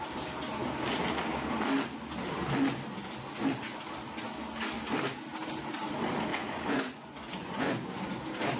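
Corrugated-cardboard boxmaker running as cardboard blanks feed along its conveyor: a steady mechanical rattle with frequent, irregular clacks.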